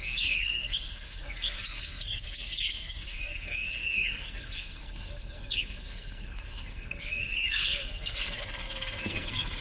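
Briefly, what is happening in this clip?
Several small birds chirping and singing together.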